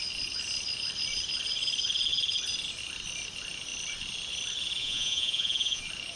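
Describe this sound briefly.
A faint chorus of crickets and other insects, several high-pitched songs overlapping.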